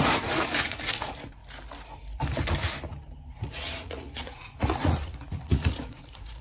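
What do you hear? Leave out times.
Cardboard packaging being torn open and handled by hand: irregular rustling with scattered knocks and clicks.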